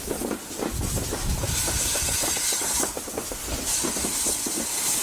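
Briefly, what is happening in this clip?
GWR pannier tank steam locomotive hauling a train on the move.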